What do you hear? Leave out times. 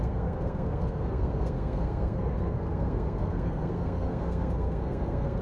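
Fishing boat's engine running steadily, a constant low drone that holds the same level throughout.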